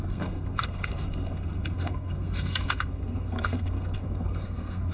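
Sharp plastic clicks and taps of a Spinlock rope clutch's housing being handled and fitted by hand: about six separate clicks, two in quick succession about three seconds in, over a steady low hum.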